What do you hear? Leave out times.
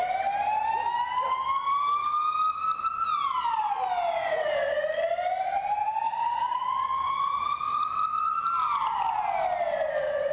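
A siren wailing.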